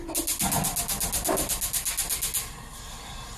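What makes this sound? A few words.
clicking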